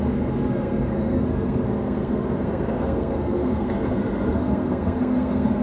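Intermodal freight train's double-stack container cars rolling past, a steady, unbroken noise with a constant low hum.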